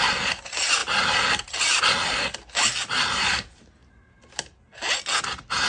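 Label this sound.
chainsaw file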